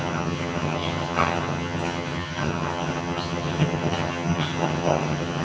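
Pork hock and vegetable soup bubbling steadily in a stainless steel pot, still boiling on the stove's leftover heat after the burner has been switched off, with a few light clicks of a ladle in the pot.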